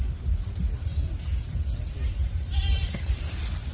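A short, high-pitched animal call about three seconds in, over a steady low rumble.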